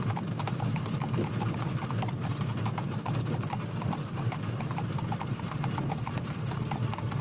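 Hooves of a pair of harnessed horses clip-clopping on a tarmac road as they pull a cart, a quick, uneven run of sharp knocks.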